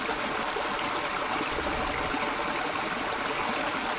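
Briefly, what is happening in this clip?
Shallow stream running steadily over rocks and small rapids.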